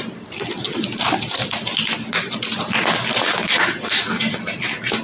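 Irregular crinkling and crackling rustles from a crinkly fabric cat tunnel, with a cat moving about inside it.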